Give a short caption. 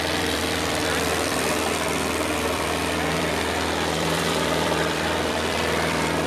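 Ace tractor's diesel engine working hard, pulling two disc harrows through the soil.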